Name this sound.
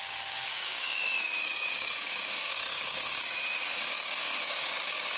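grinder chainsaw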